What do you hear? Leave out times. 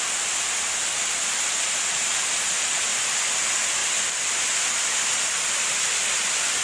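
Benang Kelambu waterfall's water falling and rushing, a steady even hiss.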